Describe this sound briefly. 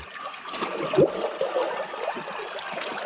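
Water splashing and trickling in the bottom of a boat as hands sort through a pile of wet fish and giant freshwater prawns, with many small clicks and knocks throughout.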